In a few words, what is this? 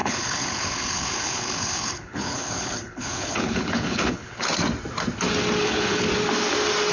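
printer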